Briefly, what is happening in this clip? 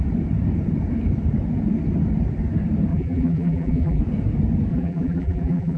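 Steady low rumble inside the cabin of an Airbus A380-800 on approach to land: engine and airflow noise, with a few faint clicks.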